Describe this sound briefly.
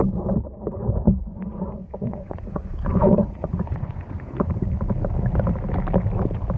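Wind rumbling on the microphone from a canoe, with many scattered knocks and taps throughout.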